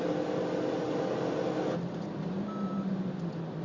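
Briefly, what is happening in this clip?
Cabin sound of a stock Renault Mégane RS250's turbocharged 2.0-litre four-cylinder driven hard on track.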